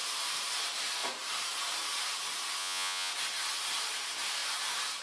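Whiteboard eraser rubbing steadily back and forth across a whiteboard, wiping off marker writing.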